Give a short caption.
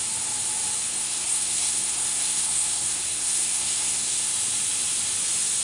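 Iwata airbrush spraying paint.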